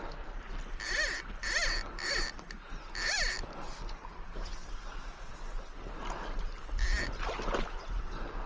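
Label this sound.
footsteps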